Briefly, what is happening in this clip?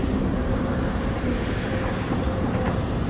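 Diesel engines of crawler excavators running steadily under load, with dump trucks alongside, making a continuous low engine sound.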